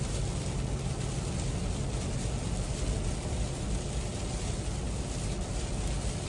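Steady in-cab noise of a Kenworth T680 semi truck driving on a wet highway in heavy rain: a low engine drone under a hiss of tyres on the wet road and rain.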